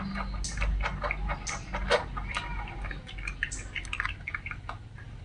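A cat eating dry kibble from a plastic bowl: faint, irregular crunches and clicks as it chews.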